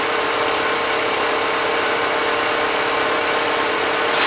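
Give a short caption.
Truck engine running steadily to drive the truck-mounted loader crane's hydraulics.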